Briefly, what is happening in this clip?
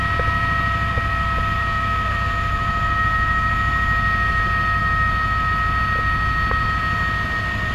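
Helicopter in flight heard from inside the cabin.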